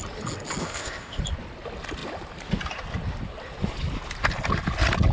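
Wind buffeting the microphone over choppy water, with water slapping and lapping against the boat. A few short knocks or splashes come about four to five seconds in.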